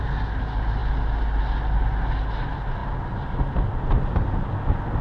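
Road and engine noise inside the cabin of a moving Nissan car: a steady low rumble with a hiss over it, and a couple of short knocks about four seconds in.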